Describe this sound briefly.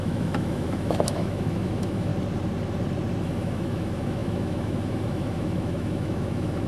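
Nissan GU Patrol 4x4's engine running steadily at low revs as it crawls up rock steps.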